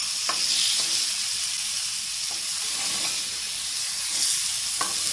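Bone-in ribeye sizzling on a hot Himalayan salt plate: a steady, high frying hiss, with a few faint clicks.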